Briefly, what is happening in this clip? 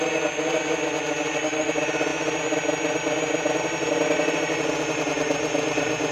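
A 10-inch FPV quadcopter's four brushless motors and propellers whining as it flies, picked up by the drone's own onboard recorder.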